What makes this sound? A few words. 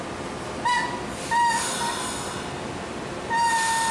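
train horn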